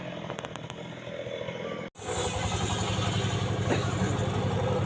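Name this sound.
sawmill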